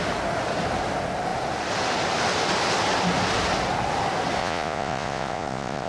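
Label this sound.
wind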